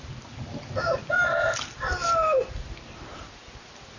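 A rooster crowing once, faint, starting about a second in; the crow lasts about a second and a half and ends on a falling note. A single sharp click sounds partway through it.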